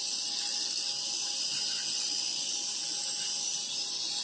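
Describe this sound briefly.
ENCHEN Blackstone 3 rotary electric shaver running against beard stubble, a steady high buzz over a faint motor hum.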